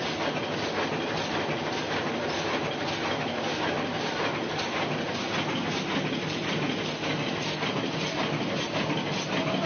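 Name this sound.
printing press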